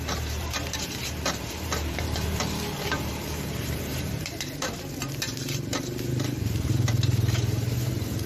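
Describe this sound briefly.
A metal spatula scrapes and taps a steel wok as fried rice (nasi goreng) is stir-fried, with a steady sizzle underneath and many sharp clicks of metal on metal.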